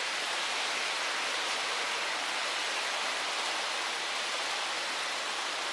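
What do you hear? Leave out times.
Several HO scale model trains running at once.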